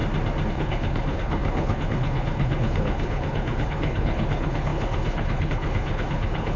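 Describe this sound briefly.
The diesel engine of a 2001 city bus idling steadily with a low, even throb, heard from inside the bus while it waits to depart.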